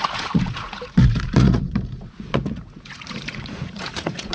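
Irregular knocks and thumps against a plastic fishing kayak, the heaviest a little over half a second in, as a freshly caught pink snapper is dealt with on board.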